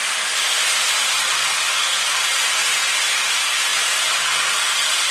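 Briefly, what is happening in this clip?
Plasma cutter hissing steadily as it cuts brackets off a steel rear axle housing.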